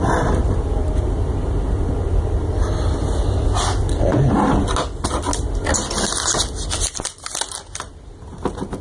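Clicks and clatter of a printed circuit control board being handled and set down on a workbench, with rustling of a metallic anti-static bag, over a steady low hum that cuts off about six and a half seconds in.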